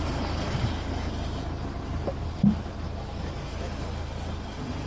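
Steady low engine hum from a track-mounted drilling rig running, with one short dull knock about two and a half seconds in.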